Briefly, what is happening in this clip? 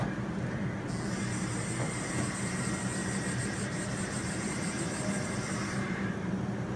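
Steady low hum of running machinery, with a couple of constant pitched tones.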